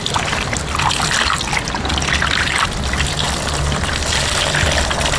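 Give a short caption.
Water poured from a pot over whole tuna in a basin while they are rinsed by hand, trickling and splashing.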